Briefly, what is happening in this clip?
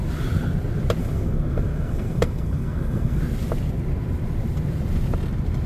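Car driving slowly, heard from inside the cabin: a steady low rumble of engine and tyre noise, with a few faint scattered ticks.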